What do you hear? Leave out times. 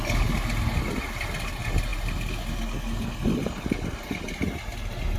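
1966 Chevrolet pickup truck's engine running steadily at low revs as the truck drives slowly away.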